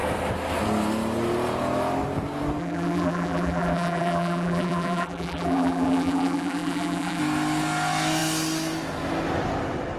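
BMW E46 M3's S54 inline-six with a CSL intake airbox, headers and a custom tune, pulling hard under acceleration with its pitch rising steadily. It breaks off briefly about five seconds in, and a second rising pull follows at a higher pitch.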